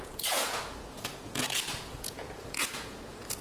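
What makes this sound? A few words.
packing tape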